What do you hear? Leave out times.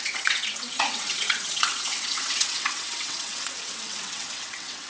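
Ready-made french fries hitting hot oil in a kadai.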